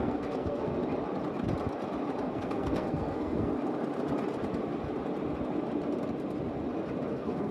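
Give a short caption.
1/8-scale ride-on miniature train rolling along the track, heard from aboard: a steady rolling rumble of small steel wheels on steel rail, with frequent irregular clicks and a faint steady hum.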